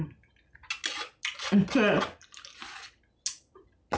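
Close, wet eating and mouth sounds as a spoonful of food is taken from a small cup and chewed, in short scattered bursts. A brief voiced murmur comes about two seconds in.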